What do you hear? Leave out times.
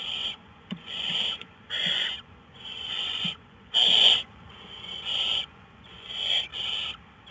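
Barn owl nestlings giving their rasping, hissing begging calls, the 'snore' that owlets use to demand food.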